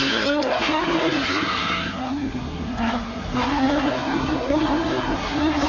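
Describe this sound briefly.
A car engine held at high revs, its pitch rising and falling as the throttle is worked, over the steady squeal and hiss of tires skidding through a drift.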